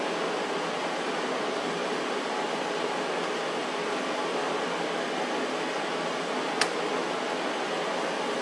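Steady, even rushing noise, with one sharp click about six and a half seconds in.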